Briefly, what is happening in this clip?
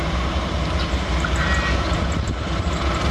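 Diesel-electric locomotive hauling a passenger train as it approaches.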